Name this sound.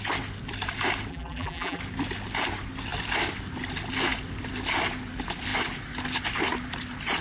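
water splashing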